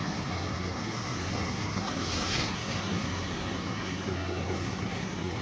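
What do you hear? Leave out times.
Small GY4LZ-1.0 wheat combine harvester running steadily while cutting, heard from far across the field.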